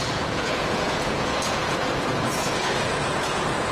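Car assembly-line factory noise: a steady mechanical din with irregular sharp metallic clicks and knocks scattered through it.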